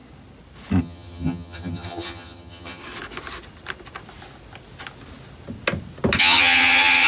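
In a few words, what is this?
electric motor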